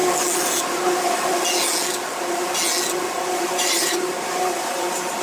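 Wood jointer running with a steady motor hum while a board's edge is pushed over the cutterhead, four short hissing cuts about a second apart.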